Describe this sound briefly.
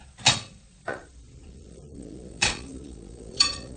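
Metal knife and fork clinking on a plate while cutting roast beef: a few sharp, separate clicks.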